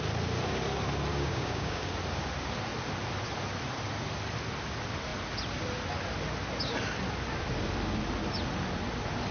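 Steady rushing of running water from the stream, with faint voices in the background and a few short high chirps in the second half.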